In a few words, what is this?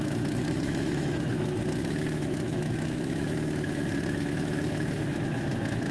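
car engine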